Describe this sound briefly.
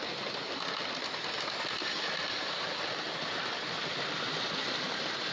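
Hornby model trains running around a layout: a steady rattling run of motors and wheels on the track.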